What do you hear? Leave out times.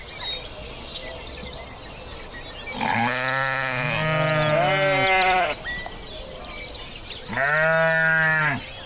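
Animal calls.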